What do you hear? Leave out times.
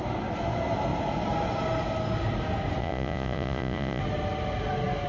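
Stockholm metro train pulling into an underground station and slowing along the platform: steady rumble of wheels on rail under a whine that falls slowly in pitch as it brakes.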